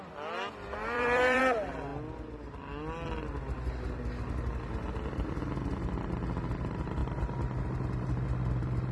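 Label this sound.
snowmobile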